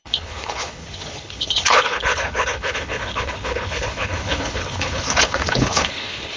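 English pointer panting hard in a pet crate, a quick run of breaths that starts about one and a half seconds in and stops a little before the end.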